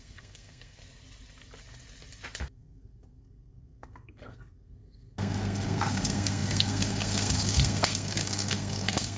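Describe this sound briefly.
Prawns frying in a hot non-stick pan.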